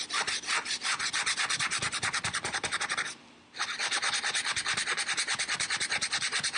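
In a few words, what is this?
paintbrush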